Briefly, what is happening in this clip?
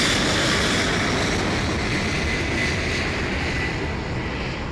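Boeing 777-300ER's GE90-115B turbofans at takeoff power passing directly overhead.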